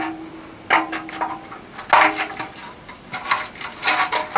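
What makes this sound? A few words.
angle grinder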